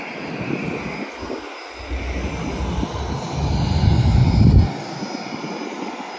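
Aircraft engines running on an airport ramp: a steady drone with a faint high whine. A low rumble swells over a few seconds and stops abruptly about four and a half seconds in.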